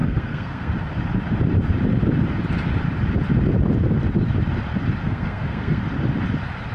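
Heavy diesel engine running steadily, with wind buffeting the microphone.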